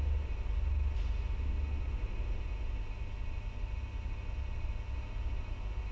U-Bahn / subway Klosterstr. Berlin. this is a very quiet station out of business hours. sunday evening station ambience, buzz of electric devices, trains passing